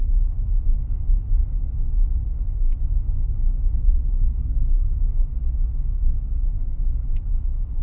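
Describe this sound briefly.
Steady low rumble of a car driving at low speed, engine and road noise heard from inside the cabin.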